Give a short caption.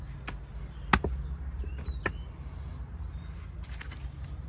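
Stones clicking and knocking against each other as small pieces are packed into a dry stone wall by gloved hand.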